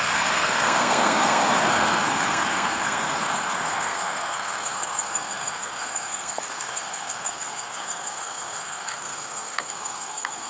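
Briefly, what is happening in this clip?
Crickets trilling steadily in a high, evenly pulsed chorus.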